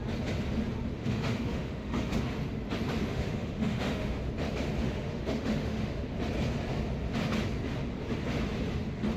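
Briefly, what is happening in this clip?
Train running over a steel truss rail bridge, heard from inside the coach: a steady heavy wheel rumble with repeated clacks of the wheels over the rails.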